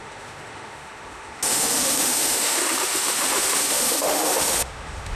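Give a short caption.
Garden hose spray nozzle jetting water onto the side of a van, the spray hitting the bodywork and windows.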